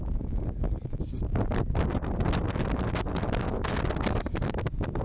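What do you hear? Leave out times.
Wind buffeting the camera microphone: a loud, uneven rumbling that swells and eases in gusts.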